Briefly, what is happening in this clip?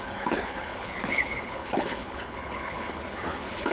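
Tennis balls being struck with rackets in a practice rally.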